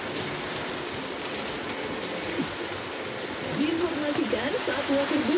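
Television broadcast sound played through a projector's speaker: a steady hiss with fine crackle, then voices coming in and growing louder about three and a half seconds in.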